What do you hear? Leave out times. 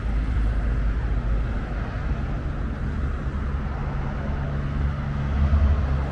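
Steady road traffic on a wide multi-lane avenue.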